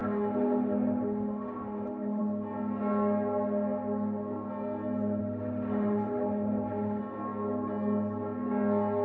Church Bells at noon from the top of the Cathedral of Bern (Switzerland)
Recorded by an ORTF setup Schoeps CCM4 x 2
On a MixPre6 Sound Devices
Recorded on 24th of Feb. 2019 at 12:00
Sound Ref: CH-190224-04